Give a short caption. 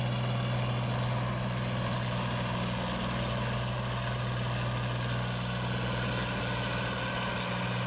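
John Deere farm tractor's diesel engine pulling a weight-transfer sled at steady high revs under full load.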